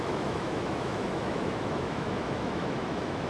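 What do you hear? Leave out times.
Ocean surf breaking on a beach: a continuous wash of waves that swells and eases only slightly.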